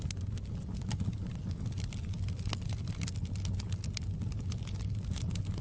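Crackling fire: irregular small sharp pops and snaps over a steady low rumble.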